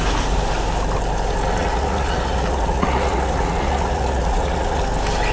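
Steady low background noise of a small fishing boat sitting on calm water, with faint water sounds against the hull.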